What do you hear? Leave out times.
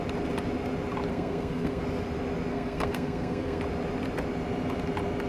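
Slow hunt-and-peck typing on a backlit computer keyboard.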